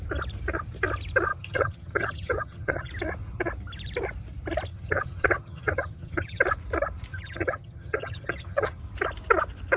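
Quail calling in a rapid, even run of short chirps, about three a second, over a steady low background rumble.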